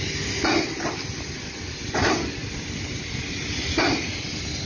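Plural-component PU spray rig running, a steady hiss with three short, sharp blasts of hiss from its pumps about every one and a half to two seconds.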